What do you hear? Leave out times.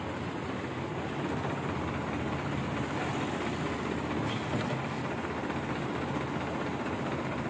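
Concrete pump truck running steadily, its engine and pump droning continuously while wet concrete is pushed out through the hose.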